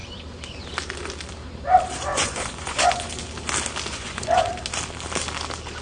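Footsteps crunching over dry leaf litter, quiet at first and busier from about two seconds in, with a few short bird calls among them.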